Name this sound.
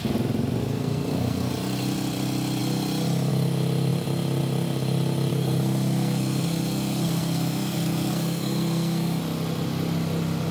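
motorcycle engine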